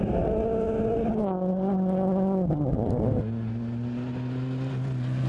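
Ford Fiesta RS WRC rally car's 1.6-litre turbocharged four-cylinder engine running at high revs on a gravel road. Its note drops sharply about two and a half seconds in, then holds steady and is loudest as the car passes close by near the end.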